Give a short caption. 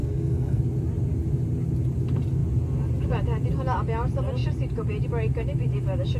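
Steady low drone of a high-wing turboprop airliner's engines and propellers, heard inside the cabin as the aircraft taxis.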